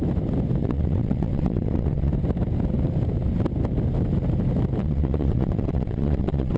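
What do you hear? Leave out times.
Indian V-twin motorcycle cruising at highway speed, its engine rumble mixed with heavy wind buffeting the handlebar camera's microphone. The low rumble stays steady, with no gear changes or revving.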